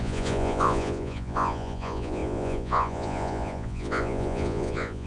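Blue catfish grunting while it is handled out of the water: a series of short raspy croaks, a little over one a second, which catfish make by working their pectoral spines.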